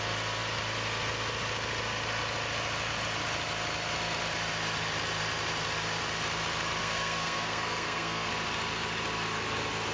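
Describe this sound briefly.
Kohler Magnum 20 small engine running at a fast idle while its carburetor is adjusted.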